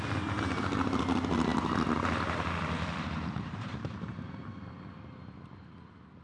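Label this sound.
race car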